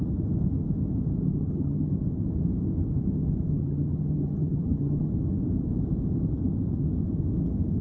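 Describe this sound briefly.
Cabin noise of a Boeing 767-300ER during its takeoff roll: the jet engines at takeoff power and the runway rumble, heard from a seat over the wing as a loud, steady deep noise.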